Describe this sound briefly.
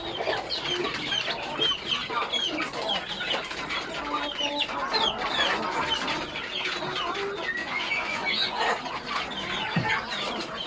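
A flock of chickens clucking and calling over one another, many short overlapping calls with no pause.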